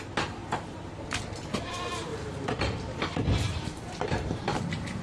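A large butcher's knife knocking sharply and irregularly against a wooden chopping block as goat meat is cut, about a dozen strikes. A goat bleats once, briefly, about one and a half seconds in.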